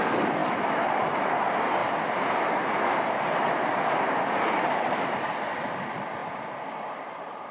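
LNER Class 800 'Azuma' train passing through the station at speed: a loud, steady rush of wheels on rail and air. It holds for about six seconds, then fades as the train draws away.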